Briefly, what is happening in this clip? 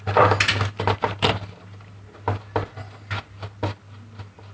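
A metal rod tapping, clicking and scraping against the parts inside an opened split air-conditioner indoor unit.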